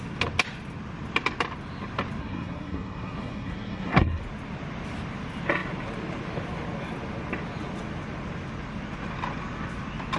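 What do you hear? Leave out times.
Car engine idling, heard inside the cabin.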